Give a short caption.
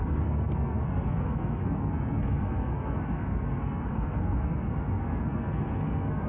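A car driving along a town road, heard from inside the cabin: steady engine drone with tyre and road noise.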